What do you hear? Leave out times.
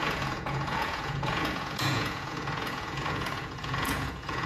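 Hand-cranked stainless-steel pasta machine rolling a sheet of dough: the gears and rollers rattle and click steadily as the crank turns.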